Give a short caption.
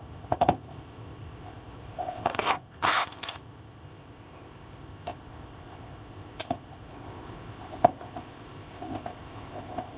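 Screwdriver driving screws into a stereo receiver's metal chassis and circuit board: scattered small metallic clicks and taps, a few louder clatters, and runs of quick ticks, over a low steady hum.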